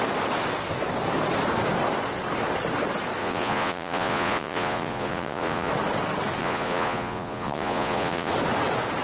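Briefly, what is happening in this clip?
Ocean surf ambience.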